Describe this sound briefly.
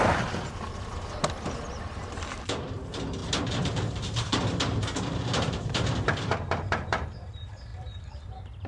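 A car driving along a gravel road.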